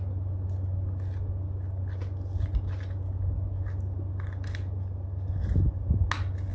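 A small spoon scraping and chipping at hard-frozen yogurt in a plastic cup, giving a scatter of short sharp clicks and scrapes with a few low knocks about five and a half seconds in. A steady low hum runs underneath.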